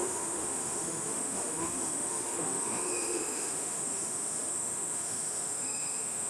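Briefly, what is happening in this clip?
Summer insect chorus, a steady high-pitched buzzing drone with no breaks.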